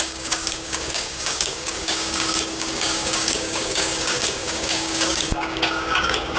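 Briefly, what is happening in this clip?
Automatic nylon zipper reverse slider mounting machine running, its mechanism clicking rapidly and continuously.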